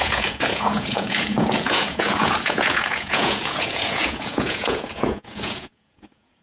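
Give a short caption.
Clear plastic shrink-wrap being torn and peeled off a cardboard box, crinkling, with taps and clicks from handling the box. First only scattered clicks.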